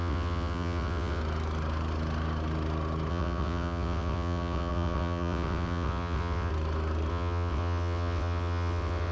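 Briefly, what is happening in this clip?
Petrol-engined vibratory plate compactor running at steady speed as it is walked over loose paver bedding sand, packing it down before screeding.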